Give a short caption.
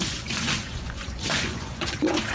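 Water poured from a plastic dipper over a wet dog, splashing and dripping onto wooden decking in a string of irregular pours.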